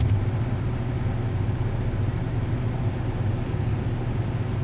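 Steady low background hum of room noise, with no speech.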